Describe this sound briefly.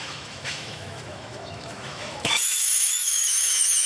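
Compressed-air blow gun blasting dust off a brake caliper and carrier.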